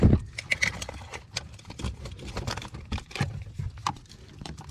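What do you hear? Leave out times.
Plastic wire-harness cover under a car's dashboard being twisted and broken apart with pliers: irregular cracks, snaps and clicks of plastic, with wiring and connectors rattling.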